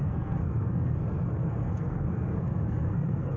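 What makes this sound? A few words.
car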